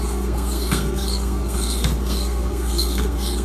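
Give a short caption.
Ganzo folding knife's 440C steel blade being stroked across a 4000-grit Nubatama Ume waterstone: repeated short scraping strokes with occasional light ticks.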